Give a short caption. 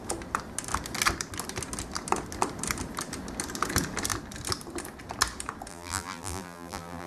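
Parts of a Transformers Masterpiece Optimus Prime action figure clicking and snapping as the forearm panels and hands are worked by hand.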